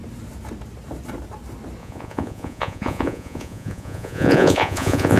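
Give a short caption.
Handling noise of a soldering station being assembled and moved on a desk: light clicks and taps of plastic and metal parts.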